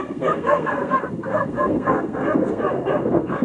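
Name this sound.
dog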